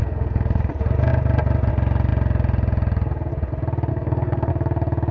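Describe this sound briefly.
Royal Enfield Bullet 500's single-cylinder engine running through a Punjab long bottle silencer while cruising at low speed, a steady exhaust beat. It eases off and picks up again briefly several times.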